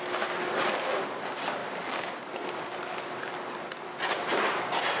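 Ice core sliding out of a tipped-up ice-drill core barrel onto loose ice chips: continuous scraping and crunching of ice, with a louder scrape about four seconds in. A steady hum runs underneath.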